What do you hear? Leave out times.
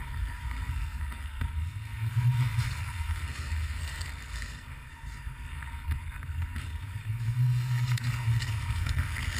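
Wind rushing over the camera microphone and a snowboard sliding and scraping over snow as it rides downhill.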